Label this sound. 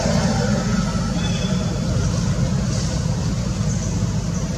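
traffic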